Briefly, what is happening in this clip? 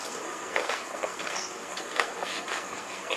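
Close-miked chewing of a whole pani puri: the crisp fried shell crunching and the water-filled mouthful squelching, in irregular crunches and clicks.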